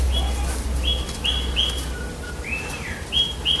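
A small bird chirping in the background: a string of short, high chirps, roughly two a second, some slightly falling in pitch, over a faint steady low hum.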